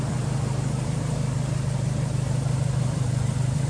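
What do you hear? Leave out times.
Subaru Impreza WRX STI (GVB) idling steadily, its turbocharged 2.0-litre flat-four heard through a BLITZ aftermarket exhaust.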